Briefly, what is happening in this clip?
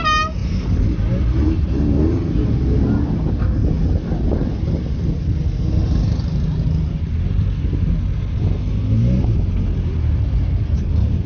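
Classic car engines running in a group of cars.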